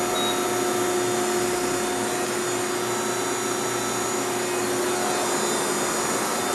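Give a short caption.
Durma AD-S 30175 press brake's hydraulic power unit running, a steady hum with one constant tone.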